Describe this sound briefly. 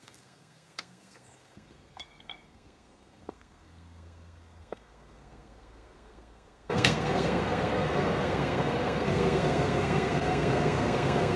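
A kitchen knife mincing ginger on a wooden chopping board, a few light taps.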